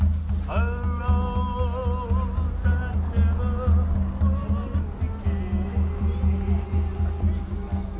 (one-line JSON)
{"title": "Buskers, Tewkesbury, Gloucestershire, UK - Buskers", "date": "2020-05-15 14:18:00", "description": "A singer and a sax player recorded while walking through the narrow shopping precinct in Tewkesbury town centre. 2 x Sennheiser MKH 8020s", "latitude": "52.00", "longitude": "-2.16", "altitude": "18", "timezone": "Europe/London"}